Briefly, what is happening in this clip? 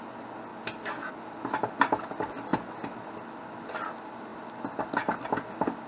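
A utensil stirring thick starch batter fast in a stainless steel pot, with quick, uneven clicks and scrapes against the pot over a steady hum.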